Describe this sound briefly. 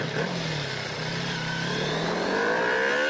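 Kawasaki Ninja 250 motorcycle engine running under way, its pitch rising and falling several times as the throttle is opened and closed through the bends, with steady wind rush.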